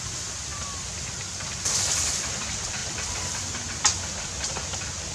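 Dry leaves and bamboo kindling rustling under a hand as a small pile of tinder is lit. A sharp click comes a little past the middle, followed by small scattered crackles as the dry leaves start to smoulder.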